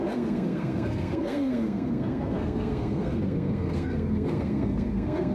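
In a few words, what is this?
motorcycle engine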